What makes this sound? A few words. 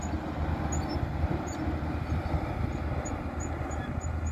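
dump truck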